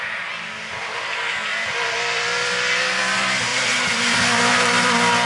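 A rally car's engine running hard at high revs, getting steadily louder as the car approaches at speed, loudest about four and a half seconds in.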